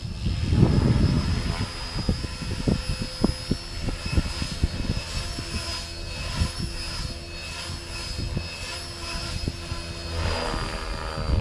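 Gaui X5 electric radio-controlled helicopter in flight: the motor's high whine and the rotor whir carry on steadily, swelling and fading as it moves about, with the pitch rising near the end as it climbs.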